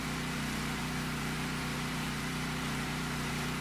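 Briggs & Stratton Elite Series 8000-watt portable generator engine running steadily on propane through a tri-fuel conversion kit, just started and with no load on it. It runs smoothly.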